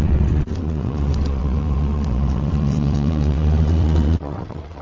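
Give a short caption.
Van engine and road noise heard from inside the moving cab.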